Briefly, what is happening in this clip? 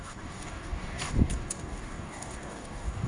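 Dogs at rough play.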